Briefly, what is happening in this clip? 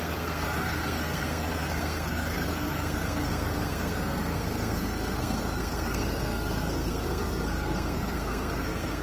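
Hino 300 Series light truck's diesel engine idling steadily, a constant low hum.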